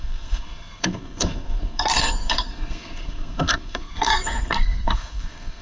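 Steel hook-and-eye latch on a wooden gate being unhooked: a few light clicks, then two ringing metallic clinks about two seconds apart.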